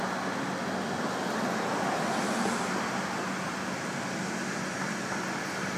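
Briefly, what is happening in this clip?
Steady city street traffic noise, a continuous rush of passing vehicles, with a low engine hum through the first two-thirds.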